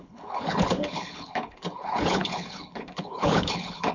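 Craftsman mower's 6.75 HP Tecumseh engine, blade removed, being pull-started: about three rope pulls about a second and a half apart, the recoil starter rattling and the engine turning over without catching.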